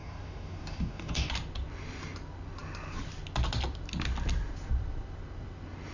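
Computer keyboard keys being pressed in short scattered bursts of a few clicks, over a steady low hum.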